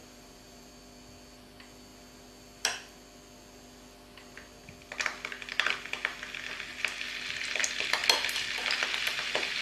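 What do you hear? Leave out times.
Sausages laid into hot oil in a nonstick frying pan.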